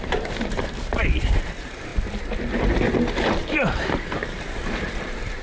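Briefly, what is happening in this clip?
Orange P7 steel hardtail mountain bike ridden down a rough dirt forest singletrack, heard through a camera mounted on the rider: a continuous rumble of tyres over roots and ruts, with the bike knocking and rattling at each bump.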